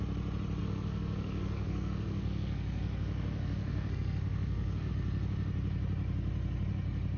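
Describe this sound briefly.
2016 Yamaha YZF-R1's crossplane inline-four engine idling steadily through a Yoshimura aftermarket exhaust while it warms up, with no revving.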